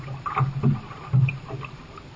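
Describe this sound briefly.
Double-bladed paddle strokes splashing in choppy seawater, with small waves knocking against the sit-on-top canoe's hull under a steady low rumble of water.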